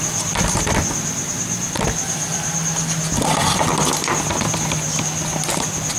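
Scattered light clicks and knocks of handling around a stripped-down scooter engine, with a faint steady high-pitched whine underneath.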